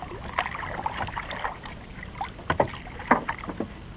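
Water lapping and splashing against the hull of a small outrigger canoe, with a few sharp clicks and knocks, most of them in the second half.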